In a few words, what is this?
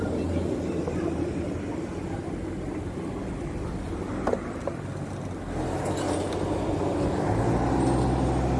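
lawn mower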